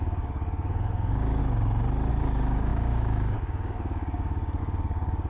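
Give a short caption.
Motorcycle engine running while riding, with an even beat of firing pulses.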